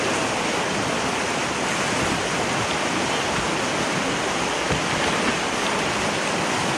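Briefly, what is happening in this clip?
Steady rush of river water running through a rapid.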